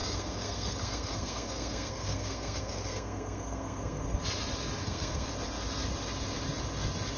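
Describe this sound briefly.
MIG welding arc on steel, crackling and hissing in bursts.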